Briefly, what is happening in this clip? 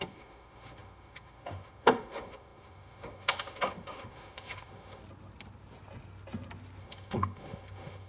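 Scattered knocks, clunks and rubbing as the original flooded lead-acid battery of a Polaris Sportsman 570 ATV is worked out of its tight compartment. About a dozen sharp knocks.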